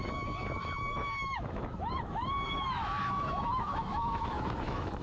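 Riding aboard the Voltron Nevera roller coaster: wind buffeting the microphone over a steady heavy rumble of the train running on the steel track. Riders scream and whoop over it, one long held scream at first, then several rising-and-falling yells from about one and a half seconds in.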